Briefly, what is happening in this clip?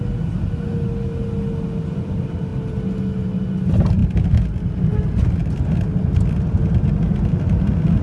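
Boeing 737-700 landing, heard from inside the cabin.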